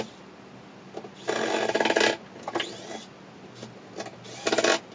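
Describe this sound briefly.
A cordless screwdriver driving screws into chipboard furniture panels in about four short bursts.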